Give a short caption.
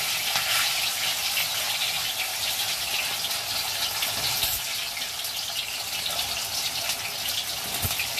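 Whole peeled onions frying in hot refined oil in a kadhai.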